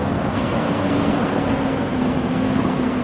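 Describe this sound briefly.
Heavy diesel truck engine idling.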